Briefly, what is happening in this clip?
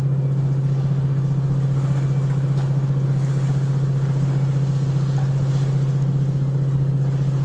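A ship's diesel engine running with a steady, unchanging low drone, one strong hum with fainter tones above it.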